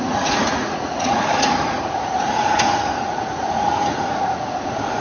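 Air-resistance ergometer flywheel whirring under steady pulls, its hum rising and dipping slightly with each stroke, with a few short rushes of noise.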